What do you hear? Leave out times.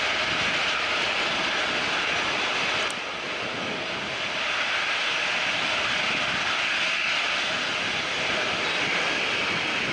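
Boeing 737-800's CFM56-7B turbofan engines running at taxi power, a steady high whine and rush as the airliner taxis closer, with irregular low rumbles underneath.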